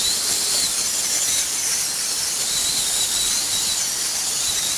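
A steady high-pitched hiss with faint wavering whines above it, running on without a break.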